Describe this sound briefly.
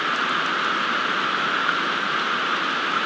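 Steady heavy rain: a continuous even hiss with faint scattered drop ticks.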